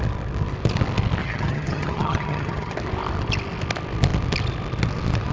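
Sneakers squeaking and feet slapping on an indoor sports-court floor as players run and cut: scattered short squeaks and sharp knocks over a steady low hum.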